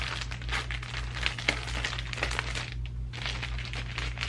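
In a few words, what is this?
plastic bag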